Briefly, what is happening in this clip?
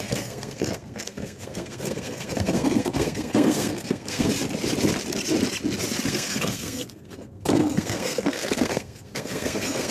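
Close handling noise: crinkling and rustling with scattered clicks and knocks.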